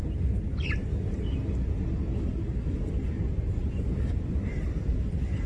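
Steady low outdoor rumble of wind and surf, with one short falling bird call about half a second in and a few faint chirps later on.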